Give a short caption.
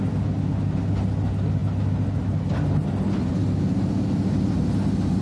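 A train running steadily along the track, heard from the driver's cab as a continuous low rumble of wheels on rail.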